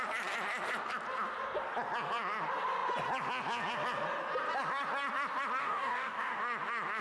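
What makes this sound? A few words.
laughter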